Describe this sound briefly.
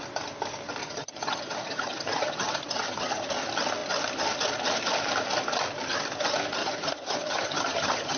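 Wire whisk beating egg yolks and sugar in a stainless steel bowl: a fast, steady clatter of strokes against the metal.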